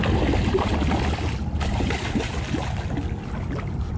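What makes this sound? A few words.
fish splashing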